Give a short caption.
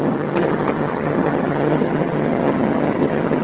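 Four CFM56 turbofan engines of an Airbus A340-300 airliner on short final at approach power, a steady broad rumble growing a little louder as it nears. Wind buffets the microphone.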